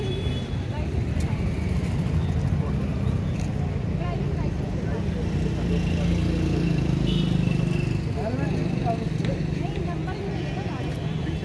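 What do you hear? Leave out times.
Busy street sound: several people talking over one another, with motor vehicle engines and traffic running steadily underneath.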